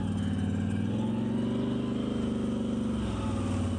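ATV engine running steadily under throttle as the quad drives into shallow water, its note dipping briefly about three seconds in. Water splashes off the tyres near the end.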